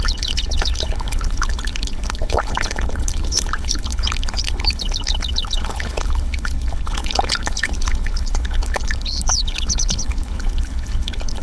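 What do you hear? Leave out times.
Water running down a shallow muddy channel crowded with small fish, with many quick splashes and slaps as they thrash at the surface. Short high chirps come and go over it.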